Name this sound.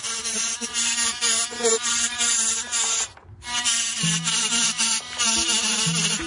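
rotary tool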